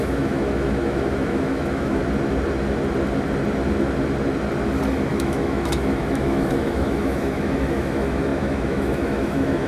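Solder fume extractor fan running with a steady, loud droning hum. A couple of faint clicks come about five to six seconds in.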